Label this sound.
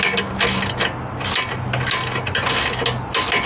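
ratchet wrench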